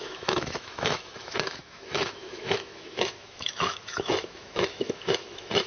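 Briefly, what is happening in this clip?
Close-up crunching of ice bitten and chewed in the mouth.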